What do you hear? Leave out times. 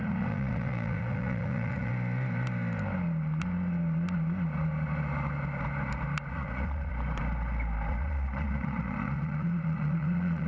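Husqvarna TE 250 enduro motorcycle engine running while being ridden.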